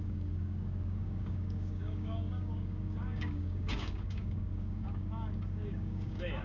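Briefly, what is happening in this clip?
A JCB 3-tonne mini excavator's diesel engine running steadily under digging load, heard from inside the cab. Several sharp knocks are heard as the bucket works the soil and stones in the trench.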